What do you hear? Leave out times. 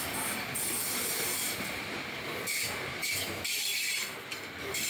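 Empty freight train of hopper cars rolling past close by: a steady rumble of steel wheels on rail, with scattered clacks as the wheels cross rail joints.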